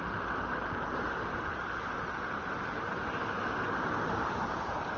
Sound effects > Vehicles
Busy traffic on a wet asphalt road, 20 to 30 meters away. Recorded near an urban highway in near-zero temperature, using the default device microphone of a Samsung Galaxy S20+.